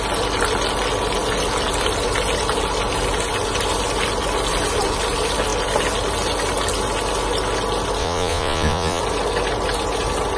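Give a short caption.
Breaded chicken pieces deep-frying in hot oil: a steady, even sizzle.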